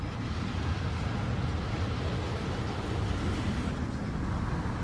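Steady, loud rumble of moving vehicle noise, deep at the bottom with a hiss above it, swelling slightly toward the middle.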